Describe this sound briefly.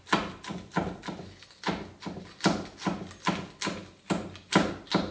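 Kitchen knife chopping a dried chili pepper on a wooden chopping board.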